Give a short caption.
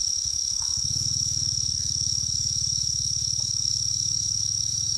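Steady high-pitched chorus of insects such as crickets, running throughout.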